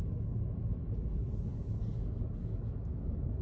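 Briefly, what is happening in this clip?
Steady low road rumble of a moving car, heard from inside the car, with a few faint ticks.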